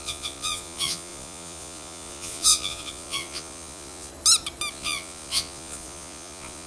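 Young tabby kitten mewing: short, high-pitched, squeaky mews in three quick clusters of several calls each.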